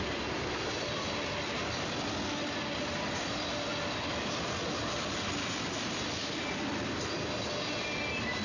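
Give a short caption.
Freight cars of a CSX mixed manifest train, tank cars and boxcars, rolling steadily past: a continuous rumble and clatter of steel wheels on the rails, with thin high squeals from the wheels now and then.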